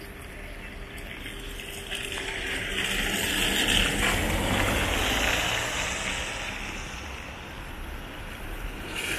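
A car passing close by on a wet road, its tyres hissing through the water, loudest about four seconds in. A second car's tyre hiss rises near the end as it approaches.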